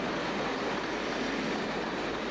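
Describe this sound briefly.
Class 86 AC electric locomotive and its coaches running past on the track, a steady rumble of wheels and motors.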